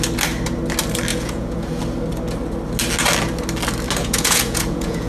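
Aluminium foil crinkling and crackling in short, irregular bursts as it is unfolded and peeled back from the rim of a pot sealed for dum cooking. The loudest crackles come about two and a half seconds in and again near the end.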